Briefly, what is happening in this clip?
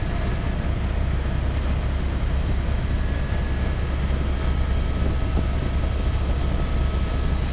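Helicopter cabin noise in steady flight: a loud, even low rotor drone with a few faint steady whining tones above it.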